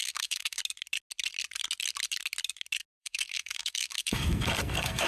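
Rapid, irregular clicking and tapping, many small clicks a second. About three and a half seconds in it cuts off abruptly to a steady rushing noise.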